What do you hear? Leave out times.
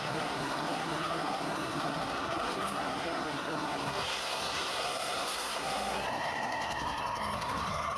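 Electric-motor disc wood chipper running and chipping logs.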